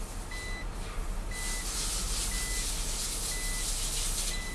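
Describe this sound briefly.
Nissan Elgrand's in-cabin reverse warning beeper sounding with the gear in reverse.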